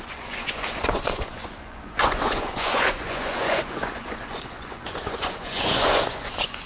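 Heavy canvas cover rustling and swishing as it is pulled over a folded Bimini top, in a few short brushes with small clicks between them.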